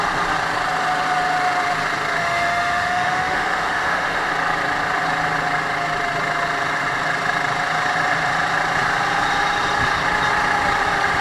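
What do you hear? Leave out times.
Racing kart engine heard onboard at racing speed.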